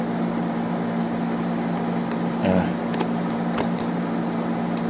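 A few light clicks and taps of small parts being handled while a laptop battery is unplugged from its mainboard, over a steady low hum.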